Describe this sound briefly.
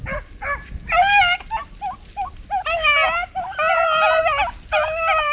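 A pack of beagles baying on the trail of a freshly jumped rabbit.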